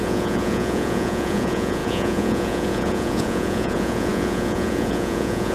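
Steady hum of a small motor with one constant low tone, and a few faint soft ticks as a cat laps water.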